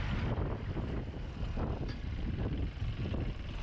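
SUV driving over desert sand: a loud, uneven engine rumble mixed with a rushing noise that surges and dips.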